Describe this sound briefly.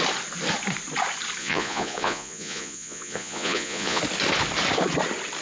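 Feet squelching and splashing through swamp mud and shallow water, in irregular wet steps.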